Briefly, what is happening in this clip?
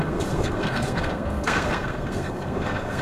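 Steady rumbling noise of a semi truck.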